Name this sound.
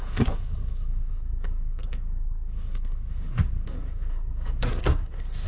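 truck engine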